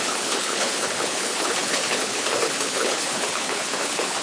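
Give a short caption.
Steady heavy rain falling, with the many small clicks of individual drops striking nearby surfaces.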